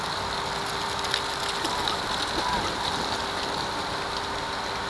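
Steady city background noise: distant traffic heard as an even haze, with a steady hum underneath and a few faint brief sounds about halfway through.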